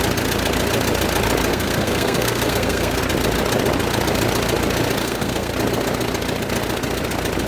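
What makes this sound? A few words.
aircraft engine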